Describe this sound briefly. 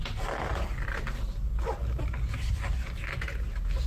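Pages of a hardback art book being turned and handled by hand: paper rustling and sliding, with many small ticks and taps.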